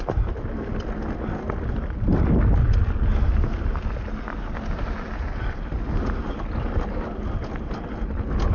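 Wind buffeting the action-camera microphone as a mountain bike rolls fast down a gravel singletrack, with tyres crunching over loose stones and sharp rattling clicks from the bike. The wind rumble swells louder twice, about two seconds in and near the end.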